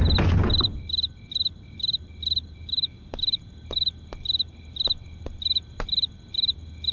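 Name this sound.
cricket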